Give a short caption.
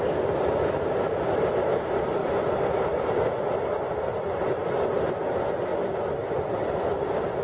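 Freight train of tank and hopper wagons passing close by, hauled by an electric locomotive.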